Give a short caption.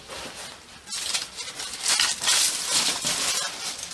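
Aluminium foil crinkling and rustling as it is pulled back off a baking tray, in two long crackly stretches.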